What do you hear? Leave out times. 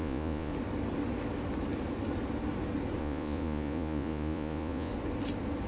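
A steady low mechanical hum, the loudest sound throughout, with scattered faint clicks of a cat crunching dry kibble.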